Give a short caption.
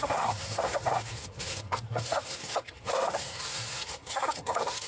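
Hand tool scraping and brushing paint softened by paste paint remover off diamond-plate steel, a steady raspy rubbing.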